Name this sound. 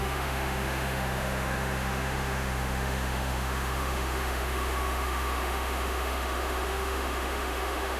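motorcycle engine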